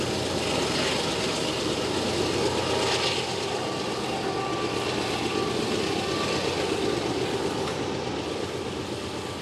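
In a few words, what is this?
freight train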